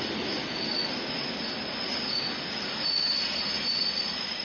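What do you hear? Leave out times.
EN57 electric multiple unit running into the station along the platform.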